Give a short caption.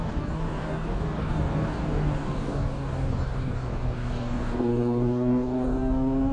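Kawasaki Z800's inline-four engine accelerating through the gears.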